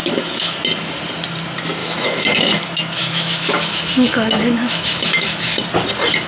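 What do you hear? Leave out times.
A plastic spoon scraping and knocking against a metal pot while fried cashews and walnuts are scooped out of a little hot fat, with a faint sizzle. The knocks come irregularly.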